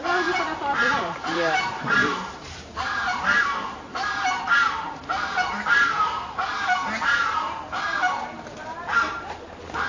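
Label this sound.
bird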